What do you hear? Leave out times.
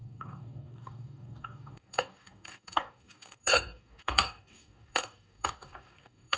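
Ice cubes clinking against drinking glasses of strawberry puree.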